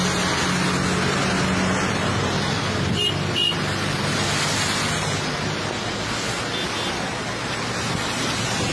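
Steady rushing of heavy rain and floodwater, with road traffic running through it and two short horn beeps about three seconds in.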